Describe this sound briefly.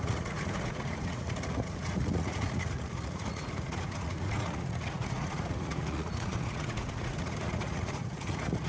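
Racing bullock cart at speed: loud, continuous rattling and clattering of its wooden spoked wheels and frame jolting over a rough dirt road.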